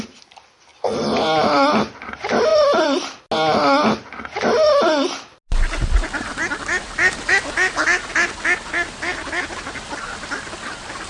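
Siberian husky making drawn-out, wavering, talking-like vocal calls in four long stretches. These stop abruptly and give way to a flock of Egyptian geese calling in rapid, repeated short honks, several a second.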